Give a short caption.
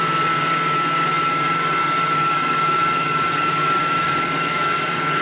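Electric stand mixer whisking eggs at speed.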